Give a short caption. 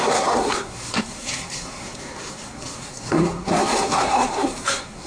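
A Chinese cleaver sawing back and forth through raw pork tenderloin in two bursts of quick strokes, cutting it into large flat slices, the blade scraping on a wooden cutting board.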